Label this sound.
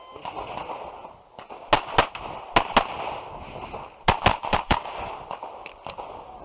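pistol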